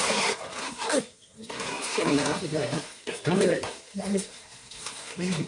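Indistinct voices talking in a small room, with short spoken bursts and some handling noise in between.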